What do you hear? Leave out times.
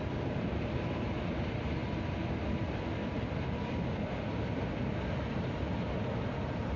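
Steady drone of a bus's engine and tyres heard from inside the cabin while it runs at highway speed.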